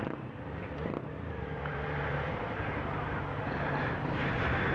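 Motorcycle engine running at low revs as the bike rolls slowly, a steady low hum that grows a little louder towards the end.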